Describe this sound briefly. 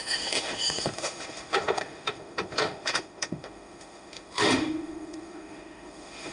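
Irregular metallic clinks and clanks of a steel spanner working on the bolts of a Mercedes W201's front lower control arm, with one loud clank late on.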